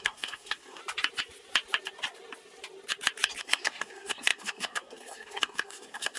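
Steel cleaver chopping a cabbage on a wooden chopping block, in quick irregular chops, several a second, with a faint steady hum beneath.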